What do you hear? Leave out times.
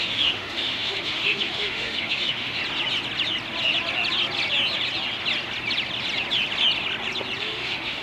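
A large colony of purple martins calling: a dense, steady chorus of many overlapping chirps from hundreds of birds.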